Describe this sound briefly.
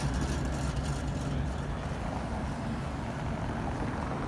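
Street traffic: a vehicle rolls past on a cobbled road.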